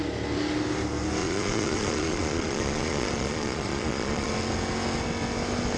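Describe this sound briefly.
Sportsman dirt late model race car's V8 engine running hard, heard from inside the cockpit. The engine note climbs slowly along each straight.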